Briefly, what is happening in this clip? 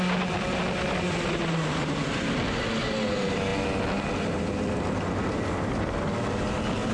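Racing kart's two-stroke engine at race pace, heard on board.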